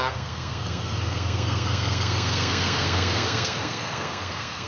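Scania semi-trailer truck driving past: a steady diesel drone and tyre noise, loudest a few seconds in, then easing off as it goes by. A horn blast cuts off just after the start.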